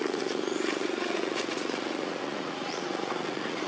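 Steady drone of an engine running, with a few short, faint, high rising chirps over it.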